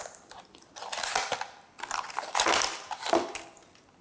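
A small cardboard product box being opened and unpacked: irregular crunching and crinkling of card and plastic bags, with sharp clicks. The rustling is busiest in the middle, with a last click near the end.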